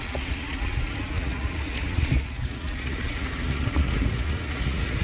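Mountain bike rolling down a dirt trail: tyre and wind rumble on the microphone, with a few short knocks from the bike over bumps.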